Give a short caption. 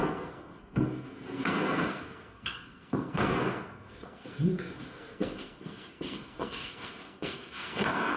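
Wooden tabletop sections of an IKEA extendable kitchen table being handled: sliding scrapes and a string of irregular knocks and thuds of wood on wood as the extension leaf is unfolded and the table halves are pushed together.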